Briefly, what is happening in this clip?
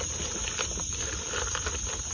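Steady high-pitched drone of insects in the summer trees, with small clicks and rustles from hands working at fishing tackle close to the microphone and a low rumble underneath.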